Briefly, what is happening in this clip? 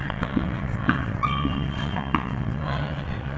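Marker writing on a whiteboard: short scratchy strokes with brief high squeaks, over a faint steady low hum.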